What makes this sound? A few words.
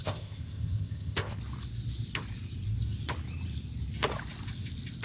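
knocking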